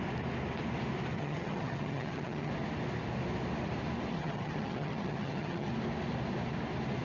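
Steady machine hum: an even rushing noise over a faint low drone, unchanging throughout.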